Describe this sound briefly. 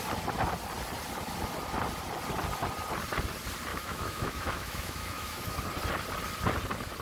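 Motorboat running at speed, with wind buffeting the microphone and the rush of spray from the wake.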